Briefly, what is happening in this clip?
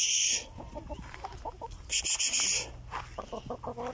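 Domestic hens clucking in short soft notes.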